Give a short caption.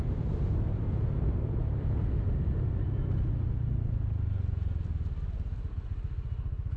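Wind buffeting the microphone of a camera mounted on a moving motor scooter, with the scooter's small engine running underneath.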